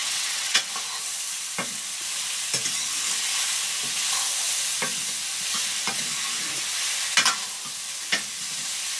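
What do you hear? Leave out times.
Vegetables sizzling as they fry in a wok, with a metal spoon stirring and scraping in the pan and a dozen or so sharp clinks of the spoon against the metal.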